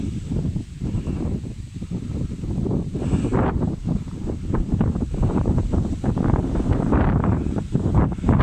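Wind buffeting the microphone outdoors: a loud, low rumble that rises and falls irregularly.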